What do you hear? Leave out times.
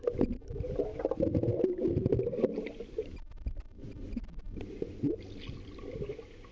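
Pool water sloshing and gurgling around a phone's microphone as it is dipped under the surface, muffled and low.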